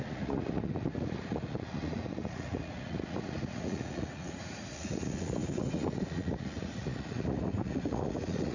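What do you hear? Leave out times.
BNSF double-stack intermodal freight train passing close by at speed: a steady, heavy rumble of steel wheels on rail with the cars rattling and a stream of wheel clicks and knocks.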